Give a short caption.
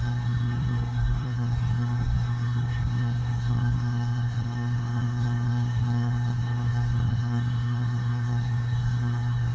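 Magnetic ballast for a 400 W pulse-start metal halide lamp humming steadily, a mains hum with many overtones, while the lamp is still warming up. A few faint ticks are heard.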